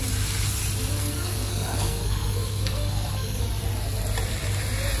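Thin slices of beef frying in oil on a flat tabletop griddle, sizzling steadily, with a few light clicks of metal tongs as the meat is turned and lifted. A low steady hum runs underneath.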